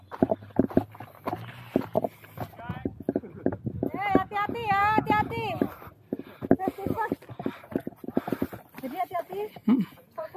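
Footsteps of trail runners crunching up a rocky, sandy mountain path, quick irregular steps throughout. About halfway through, a voice calls out in one long wavering note.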